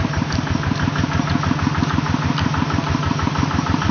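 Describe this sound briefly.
A small engine idling steadily with a fast, even pulse.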